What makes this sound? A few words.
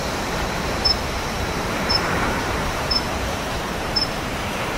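animal chirp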